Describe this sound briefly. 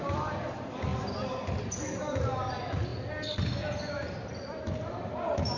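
Basketball game sounds in a gym: the ball dribbling and bouncing on a hardwood court, many short knocks throughout, over the steady chatter of spectators' voices.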